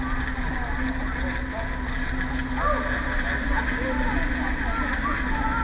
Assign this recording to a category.
Soundscapes > Nature